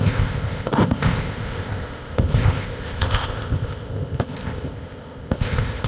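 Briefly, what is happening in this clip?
Daytime fireworks display: aerial shells bursting overhead in a continuous, irregular string of sharp bangs with a low rumble between them.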